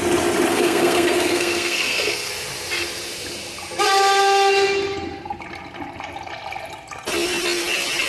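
Urinal's chrome manual flush valve flushing: rushing water with a steady hum, then about four seconds in a sudden loud horn-like honk that lasts about a second and fades away. Near the end the flush starts again, slowed down to 0.3x speed.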